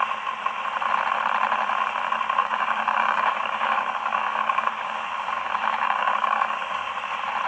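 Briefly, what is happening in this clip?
A boat's engine running steadily while the boat is under way.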